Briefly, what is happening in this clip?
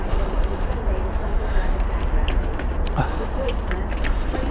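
Bicycle rolling slowly over a rough, overgrown grass path, with scattered light rattles and ticks over a steady low wind rumble on the microphone. A bird calls faintly a few times in the background.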